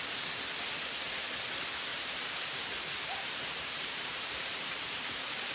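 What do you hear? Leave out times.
Waterfall pouring down a rock face into a pool: a steady, even rush of falling water that does not change.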